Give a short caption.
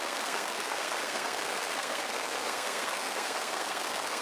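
Loud, steady hiss of falling water, like heavy rain.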